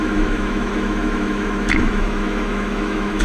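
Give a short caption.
A diesel engine runs steadily under load while a tow winch's cable and chain pull on a loaded garbage truck. About six sharp metallic clicks and knocks come at irregular intervals as the rigging takes the strain.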